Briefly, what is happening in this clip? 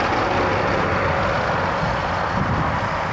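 Ultralight trike's Suzuki G13BB four-cylinder engine and pusher propeller in flight, a steady drone that fades a little as the trike flies away.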